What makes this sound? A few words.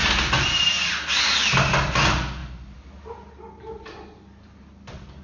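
cordless drill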